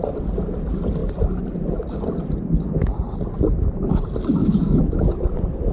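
Water heard by an underwater microphone: a steady, muffled low rumble and gurgling with a few soft knocks scattered through it, as a dog swims along a stony riverbed.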